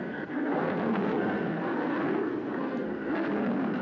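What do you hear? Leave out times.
A lion and a tiger snarling and growling without a break as they fight, heard on an old, worn film soundtrack with faint clicks.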